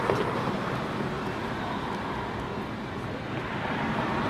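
Outdoor street ambience: a steady wash of distant traffic noise.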